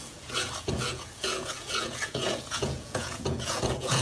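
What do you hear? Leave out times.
A metal spoon stirring and scraping a thick almond and semolina halwa mixture as it sizzles in a metal frying pan, in repeated strokes.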